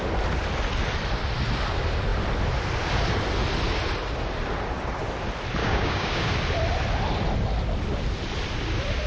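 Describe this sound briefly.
Waves breaking and washing up a pebble beach.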